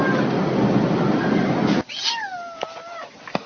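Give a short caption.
Domestic cat meowing over and over: a string of short calls that rise and fall in pitch.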